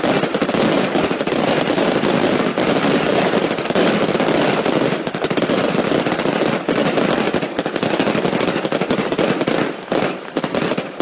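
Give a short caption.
Fireworks going off in a dense, continuous barrage of rapid bangs and crackles, from aerial bursts and ground-level firecrackers.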